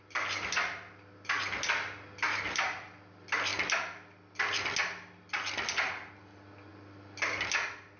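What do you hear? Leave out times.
Brush tufting machine stamping tufts of bristles into a drilled wooden brush block.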